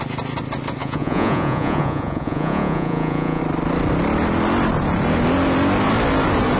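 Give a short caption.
Dirt bike engine running under way, heard close up from the rider's helmet camera.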